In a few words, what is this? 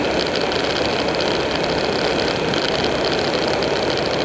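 motorcycle engine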